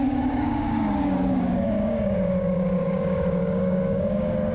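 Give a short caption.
Four brushless motors (T-Motor F80 Pro 2500KV) of an FPV racing quadcopter spinning HQprop Ethix S3 propellers.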